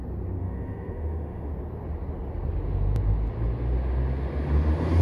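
Ford Focus ST225's turbocharged five-cylinder engine on a drive-by, growing steadily louder as the car approaches and peaking as it passes close near the end.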